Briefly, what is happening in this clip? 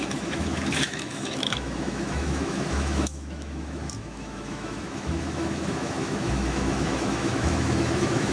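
A steady low machine drone, like a fan or motor running.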